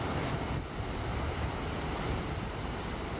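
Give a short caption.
Wind rushing over the microphone.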